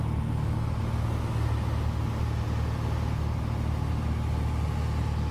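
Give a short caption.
Single-engine Piper Dakota's six-cylinder Lycoming engine and propeller droning steadily in cruise flight, heard from inside the cabin.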